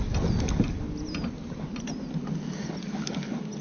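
Short bird chirps recurring every second or so over faint outdoor background noise, with a low rumble that drops away about a second in.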